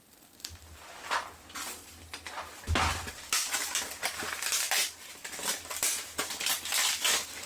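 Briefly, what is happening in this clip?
A fire being lit in a small sheet-metal box wood stove: kindling and wood shavings crinkle, snap and knock against the firebox as they are handled and pushed in, and the kindling crackles as it catches.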